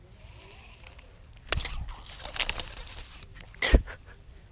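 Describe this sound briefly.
Small bass hooked on a baitcasting rod and swung out of the pond onto the grass bank.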